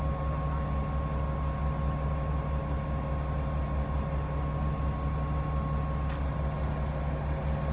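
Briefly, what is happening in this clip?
Fishing boat's engine running steadily: an even low drone with a faint steady whine above it.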